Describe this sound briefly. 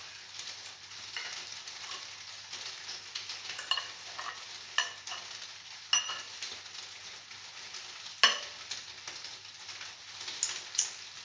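Fork and knife clicking and scraping on a plate while cutting lasagna, with chewing, over a steady hiss.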